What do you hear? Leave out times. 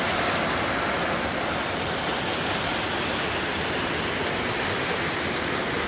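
River water rushing over rocks and small rapids, a steady, even rush.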